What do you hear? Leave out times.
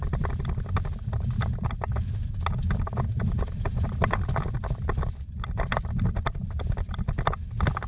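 A vehicle driving fast over a rough, rocky dirt road, heard from inside the cab: a loud, steady low rumble of tyres and drivetrain, with constant rapid knocks and rattles as the wheels hit stones and bumps.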